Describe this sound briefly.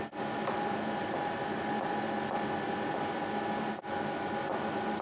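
A kitchen knife cutting squid into thin strips on a plastic cutting board.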